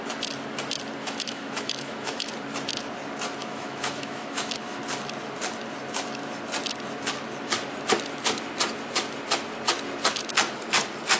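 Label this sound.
knife chopping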